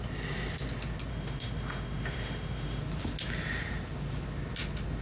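Plastic LEGO plates being handled and fitted together: a handful of light, sharp clicks and taps spread across a few seconds.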